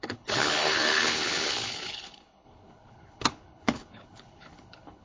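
Small power driver spinning out a speaker screw for about two seconds with a motor whine. Then two sharp clicks a little after the halfway point as parts are handled.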